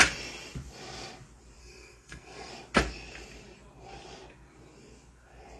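Two sharp knocks, one just after the start and a louder one about three seconds in, over faint scattered handling noise.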